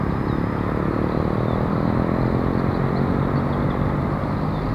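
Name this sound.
model jet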